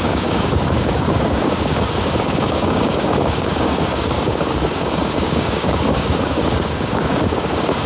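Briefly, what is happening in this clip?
Wind buffeting the microphone of a moving boat, with the steady drone of the boat's motor and water noise beneath it.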